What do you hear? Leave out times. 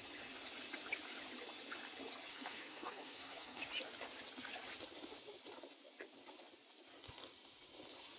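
Insect chorus in a forest: a steady, high-pitched buzzing drone.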